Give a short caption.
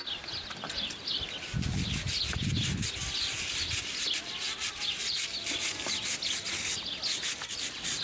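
Horse's hoof being scraped clean with a hand tool: a quick, continuous run of short scraping strokes.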